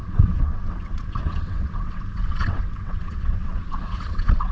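Footsteps wading through shallow seawater, with irregular splashes, over a steady low rumble of wind on the microphone.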